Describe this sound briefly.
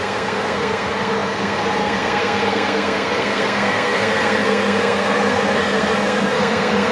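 Freight train passing.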